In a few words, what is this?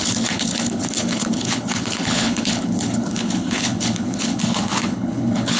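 aluminium foil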